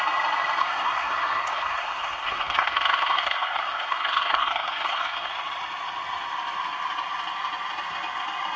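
Model Class 37 diesel locomotive running along the layout: a steady, thin-sounding diesel engine sound from its DCC sound decoder, mixed with the rattle and clatter of the model's wheels on the track, easing off slightly in the second half.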